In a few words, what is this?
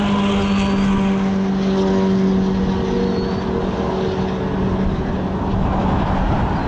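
aircraft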